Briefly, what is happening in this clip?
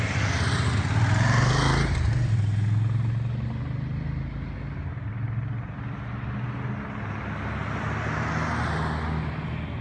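Escort motorcycles and cars driving past one after another over a steady engine hum. Four pass-bys swell and fade.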